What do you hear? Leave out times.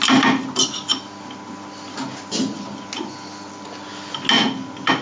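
Steel alignment bar of scrap hydraulic rod being worked through bushes in the bores of a cast part, metal knocking and clinking on metal. Irregular sharp knocks and short scrapes, three of them much louder than the rest.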